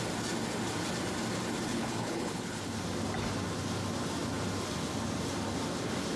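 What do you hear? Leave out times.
Grape destemmer-crusher running with Pione grapes and stems going through, a loud, steady mechanical rumble.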